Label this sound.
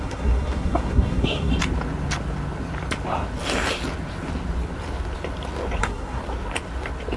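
thunder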